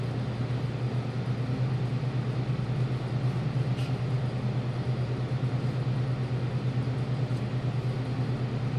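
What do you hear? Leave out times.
A steady low machine hum, with a few sharp taps late on.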